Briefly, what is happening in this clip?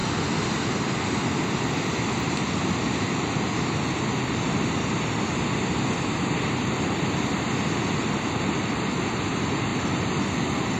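Floodwater pouring over a stepped rock waterfall: a loud, steady rush of water.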